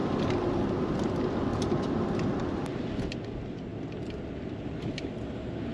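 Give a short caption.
Car engine and road noise heard from inside the cabin while driving on a wet road.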